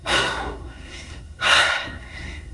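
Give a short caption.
A woman breathing hard from exertion during a toe-touch ab exercise.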